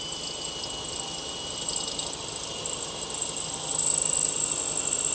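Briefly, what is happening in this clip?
Cordless drill running a 5/16-inch bit through a steel motorcycle frame tube, with a steady high whine from the bit cutting metal.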